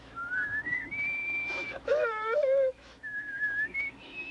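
A person whistling a slow tune, clear single notes stepping up and down in pitch. About two seconds in, a voice cuts in briefly with a wavering note.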